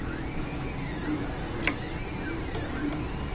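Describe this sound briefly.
A 3D printer running.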